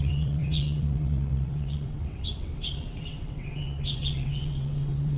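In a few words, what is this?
bird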